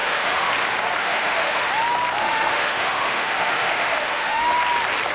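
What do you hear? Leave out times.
Large audience applauding steadily after a punchline, with a few short high calls rising above the clapping.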